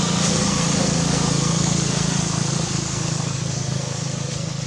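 A steady low motor hum, like an engine running without a change in speed.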